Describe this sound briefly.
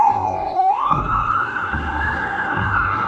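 Police car siren on a slow wail.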